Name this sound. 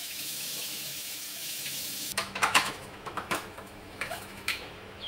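plastic packaging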